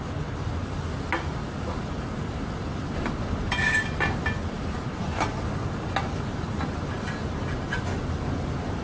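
A few light metal clicks and a short scraping rattle as a small stainless-steel burner tray is handled and slid in under the boiler of a model steam engine; the sharpest click comes about one and a half seconds in, the scrape around three and a half seconds in.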